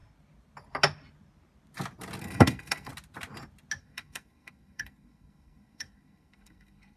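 Concrete paving blocks being set down one at a time on a wooden platform and on each other: a string of sharp clacks and knocks, with a louder cluster about two and a half seconds in and lighter taps after that.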